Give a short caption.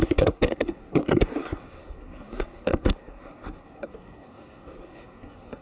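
Typing on a computer keyboard.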